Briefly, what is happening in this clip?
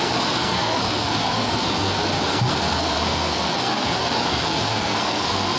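Whitewater rushing steadily over a low weir on a river slalom course.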